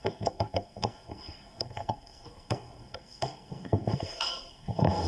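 Hand embroidery in a hoop: the needle pricking through the stretched cotton and the embroidery floss being drawn through it. This is heard as scattered soft clicks and short rasps, with a louder short sound near the end.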